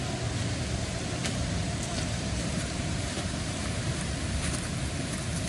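Waterfall rushing, a steady, unbroken noise, with a few faint short high ticks over it.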